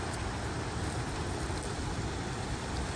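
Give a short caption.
Steady rush of the fast, churning Rhine below the Rhine Falls, with a low rumble of wind on the microphone.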